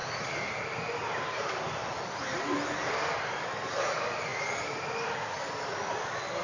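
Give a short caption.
Several electric RC off-road cars racing round the track, their motors whining up and down in pitch over a steady hiss of tyres and drivetrains.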